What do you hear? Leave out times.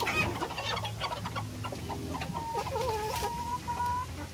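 Bantam chickens clucking and calling.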